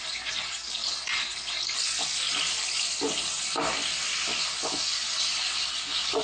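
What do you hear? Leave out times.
Kitchen work.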